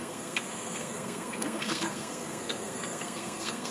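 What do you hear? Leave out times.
Insect chorus: a steady high-pitched drone.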